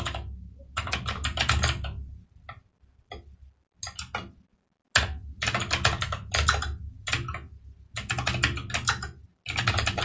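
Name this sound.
keyboard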